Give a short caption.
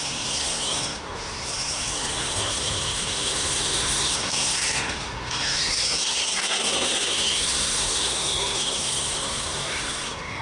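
Tamiya Wild Dagger RC truck's twin 27-turn silver-can electric motors and gearboxes whining, the pitch rising and falling several times as it speeds up and slows on the grass.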